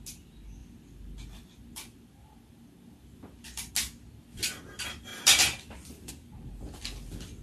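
Scattered light clicks and knocks from clothes hangers and closet items being handled, with a short, louder scrape about five and a half seconds in.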